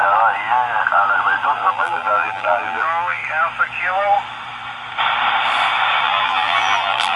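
Single-sideband voice on the 20-metre amateur band coming through the R-2322/G military HF receiver's loudspeaker: a thin, narrow-band voice over steady hiss. It stops about four and a half seconds in, and then only the hiss of the open band is left.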